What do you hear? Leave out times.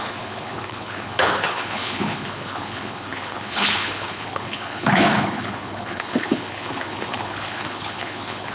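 Fish curry sauce simmering and bubbling in a wok, with a few short knocks and scrapes of a metal spatula against the pan.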